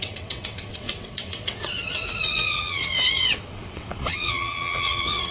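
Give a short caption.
Fluffy kitten meowing.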